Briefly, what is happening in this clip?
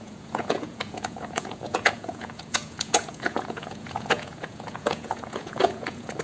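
Soaked, softened bar soap being lathered by hand into thick foam: continuous wet squishing and squelching with irregular small clicks and crackles of bursting bubbles, and a few sharper ticks.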